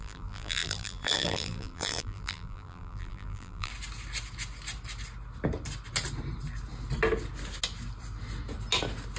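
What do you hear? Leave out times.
Metal tools and oil-burner parts clinking and scraping as the burner is taken apart and cleaned by hand.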